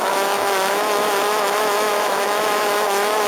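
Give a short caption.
Parrot Disco fixed-wing drone's electric motor and pusher propeller whining steadily in flight, heard from on board, the pitch wavering slightly over a steady hiss.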